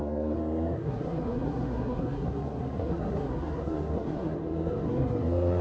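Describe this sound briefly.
Honda VFR1200F's V4 engine through a straight-through exhaust pipe, pulling through the gears: the pitch rises in each gear and drops back at each change. There are several bursts of acceleration.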